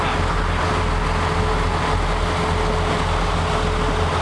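Fishing boat's engine running steadily under way: a constant low drone with a thin steady whine above it.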